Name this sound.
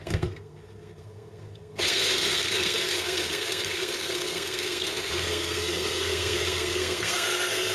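food chopper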